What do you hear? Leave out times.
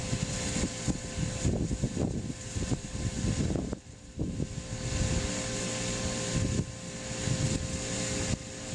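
Small steam tank locomotive moving slowly over yard tracks, with a run of rhythmic chuffs and mechanical clanking.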